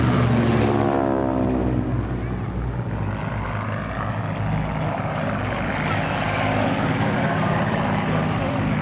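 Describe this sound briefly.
A P-51D Mustang with its Merlin V12 and an SNJ-4 with its radial engine fly a low pass together.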